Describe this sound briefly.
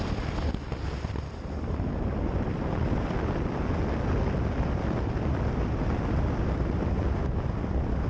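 Honda Varadero V-twin motorcycle riding along a gravel road, its engine running steadily under a loud rush of wind over the microphone.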